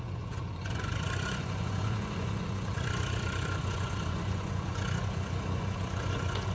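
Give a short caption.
Diesel engines of a JCB backhoe loader and a tractor running steadily.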